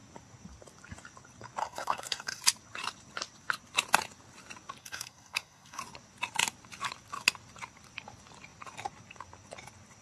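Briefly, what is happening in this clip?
A dog chewing and crunching a piece of dried beef lung jerky.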